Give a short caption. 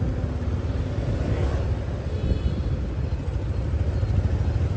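City street traffic heard from a moving motorbike: a steady low rumble of engines and road noise, with short horn beeps sounding now and then.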